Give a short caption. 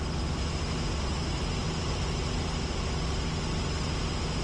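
Helicopter in flight: the steady, loud drone of the rotor and engine, with a thin high whine held over it.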